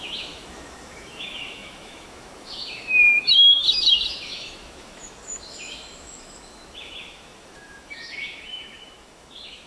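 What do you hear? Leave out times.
Hermit thrush singing: a long run of short high phrases, one after another and at varying pitch, over a faint steady background hiss.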